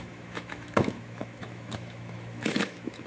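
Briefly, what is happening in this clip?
Scissors snipping and cutting through a brown-taped cardboard box: a run of sharp snips and crackles, bunched in quick clusters. A steady electric-fan hum runs underneath.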